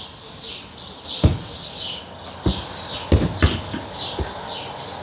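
A small bird chirping over and over in a high, even rhythm, with five sharp thumps scattered through it, the loudest two close together about three and a half seconds in.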